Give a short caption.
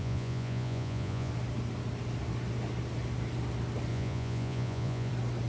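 Steady low hum with an even hiss from aquarium pumps and filtration running on a fish tank.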